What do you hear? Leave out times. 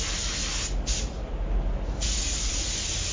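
Gravity-feed spray gun hissing steadily as compressed air atomises paint, over a low steady rumble of the spray booth's ventilation.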